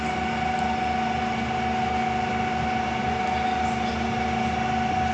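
Davit winch motor running steadily with a constant whine and a lower hum, hoisting the rescue boat back aboard.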